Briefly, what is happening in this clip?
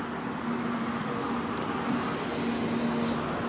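Highway traffic passing close by: several vehicles rise and fade one after another.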